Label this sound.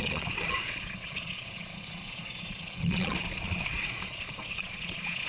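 water splashing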